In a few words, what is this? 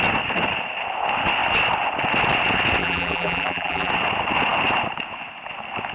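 skiing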